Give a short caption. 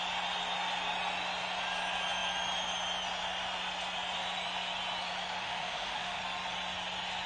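Large concert crowd cheering steadily, with many whistles and whoops rising and falling over the roar, and a faint steady hum underneath.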